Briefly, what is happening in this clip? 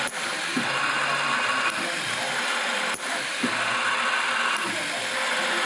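Twin-spindle pneumatic auto riveting machine running through its cycles: a steady mechanical whirring hiss from the riveting spindles.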